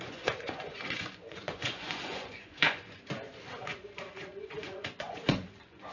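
Scissors cutting through packing tape on a cardboard shipping box: scattered sharp snips and scrapes with rustling tape and cardboard, and a louder rip of tape near the end.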